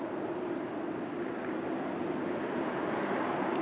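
A steady low rush of distant motor-vehicle noise, slowly growing louder.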